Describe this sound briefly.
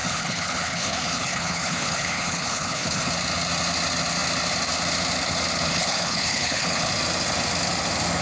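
Kubota KAR90 tracked rice combine harvester running under load as it cuts and threshes rice: a steady engine drone with a high mechanical whine from the threshing works.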